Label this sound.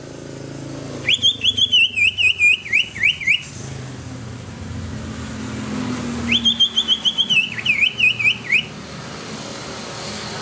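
leafbird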